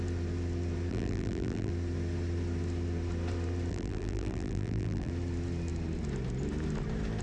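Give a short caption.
Polaris RZR XP 1000 side-by-side's parallel-twin engine running steadily under throttle on a trail.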